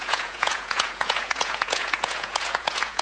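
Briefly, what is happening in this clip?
Studio audience applauding, many hands clapping steadily.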